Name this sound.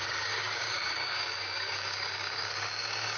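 jigsaw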